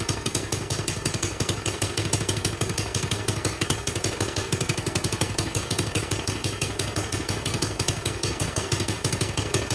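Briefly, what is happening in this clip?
Homemade single-cylinder engine running steadily, a rapid and even exhaust beat with no change in speed.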